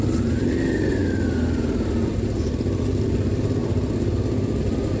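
Onboard sound of a Honda V-twin adventure motorcycle riding at an even pace, engine running steadily. A faint high whine rises and falls away in the first couple of seconds.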